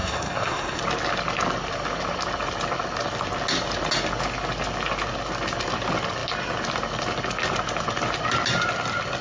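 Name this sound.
boiling soup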